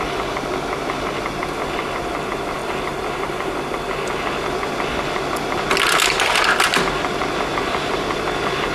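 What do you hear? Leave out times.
Slide projector running with a steady mechanical whir.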